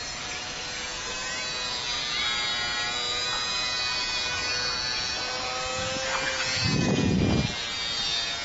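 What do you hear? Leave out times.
Small electric motor and propeller of a HobbyZone Champ RC plane whining faintly overhead, its pitch drifting up and down.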